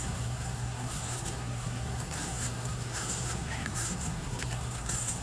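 Husky puppy gnawing and biting into a green apple: irregular crunches and wet chewing, over a steady low hum.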